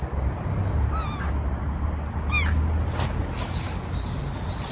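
Kitten meowing twice, short high arched calls about a second in and again about two and a half seconds in, with brief rustles in the grass.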